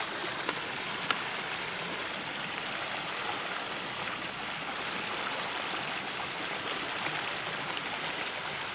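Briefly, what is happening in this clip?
Flowing river water running steadily, with a few faint ticks.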